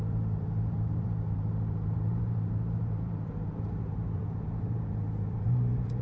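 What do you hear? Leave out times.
Porsche 718 GT4 RS flat-six engine with Dundon street headers and catted wave pipes into the stock muffler, heard from inside the cabin while driving.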